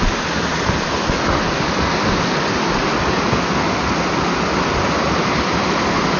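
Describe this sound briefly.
Water spilling from a small dam outlet and running down a rock face, a steady rush.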